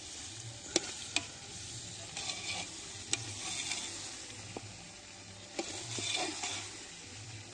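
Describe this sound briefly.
Metal ladle stirring sliced onions as they fry in an open metal pot, the sizzle swelling and fading with each stroke, with a few sharp clinks of the ladle against the pot.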